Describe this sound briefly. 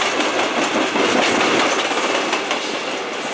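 SEPTA Silverliner V electric multiple-unit commuter train passing close at speed.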